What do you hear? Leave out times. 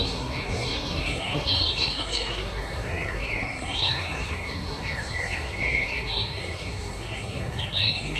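Many songbirds singing at once in a dawn chorus: a dense, overlapping stream of short chirps and trills, over a faint, steady low rumble.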